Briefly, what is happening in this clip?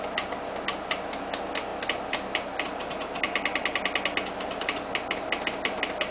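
Floppy-drive stepper motors of a homemade pen plotter stepping as it draws.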